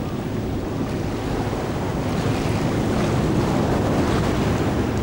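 Water rushing and splashing along the hull of a moving boat, with wind, slowly growing louder.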